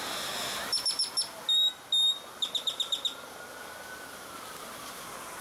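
Great-tailed grackle calling: a quick run of about five sharp notes, two long high whistles, then another quick run of about six notes, over steady background noise.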